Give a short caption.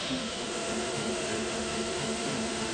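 LNER A2 Pacific steam locomotive venting steam with a loud, steady hiss, and a few short knocks over the top.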